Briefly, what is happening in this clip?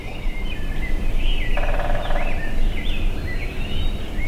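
Wild turkey gobbling several times, short rattling calls spaced through the stretch, with songbirds chirping throughout. A low steady rumble sits under the calls.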